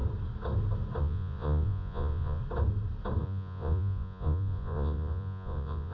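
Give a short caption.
Heavy rain falling: many irregular drops tapping close by over a steady low rumble.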